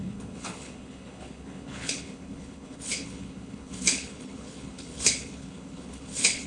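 Kitchen scissors snipping fresh coriander leaves, with a sharp crisp snip about once a second, around seven in all.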